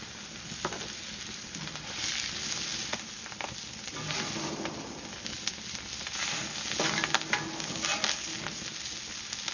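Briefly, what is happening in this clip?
Moose meat, mushrooms and vegetables sizzling in a wide pan over a wood fire, stirred and scraped now and then with a spatula.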